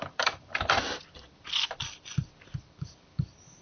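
Computer keyboard and mouse being worked: scattered clicks and taps, with a louder rustling burst about a second in and a few dull low knocks in the second half.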